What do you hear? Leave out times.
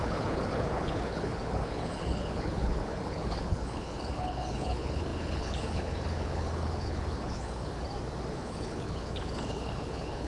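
Outdoor ambience: small birds chirping again and again in short high notes over a steady background hiss.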